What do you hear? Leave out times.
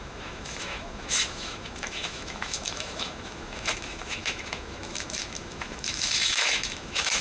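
Dry, papery onion skin being peeled and torn off with a small knife, in irregular crackling rips.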